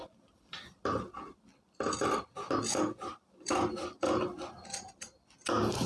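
Large tailoring shears cutting through two layers of coat fabric: a run of short snips as the blades close, the loudest about five and a half seconds in.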